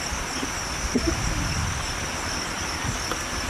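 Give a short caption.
Steady high-pitched chirring of insects throughout, over an uneven low rumbling noise.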